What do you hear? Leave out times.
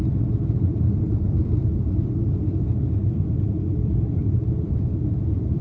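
Boeing 767 jet engines at takeoff thrust, heard from inside the passenger cabin as a steady, loud low rumble during liftoff and the initial climb.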